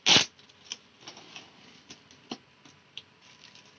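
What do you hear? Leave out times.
Clear packing tape along the seam of a cardboard laptop box being slit open: a couple of sharp clicks.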